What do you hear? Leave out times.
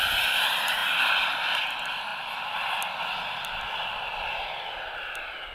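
Boomerang Sprint radio-control model turbine jet on a low pass.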